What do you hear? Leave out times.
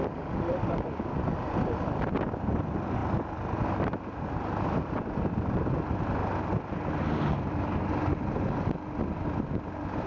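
Motorcycle riding along a highway at a steady pace, its engine running under loud, steady wind rush on the mounted camera's microphone.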